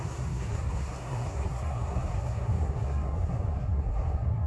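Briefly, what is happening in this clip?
Airbus A340-300's four CFM56 turbofan engines at takeoff power as the jet makes its takeoff roll. The deep rumble builds and grows louder.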